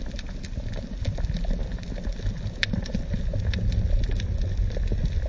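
Underwater reef ambience: a dense, irregular crackle of small sharp clicks over a low rumble of moving water.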